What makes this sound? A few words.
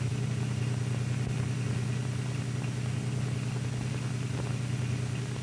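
hum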